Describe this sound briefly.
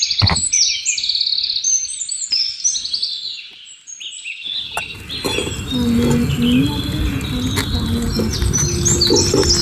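Songbirds chirping and singing steadily, many quick overlapping calls and trills.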